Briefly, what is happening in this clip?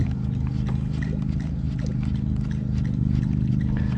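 Steady low hum of the boat's electric trolling motor.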